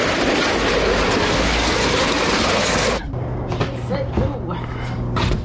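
A plastic storage tote being pulled and slid out from among other bins: a loud scraping rumble for about three seconds that stops suddenly. A steady low hum and a few light knocks follow.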